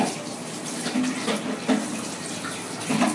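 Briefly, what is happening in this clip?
Pancake batter being poured from a plastic container into a plastic pancake pan, with irregular liquid splashing.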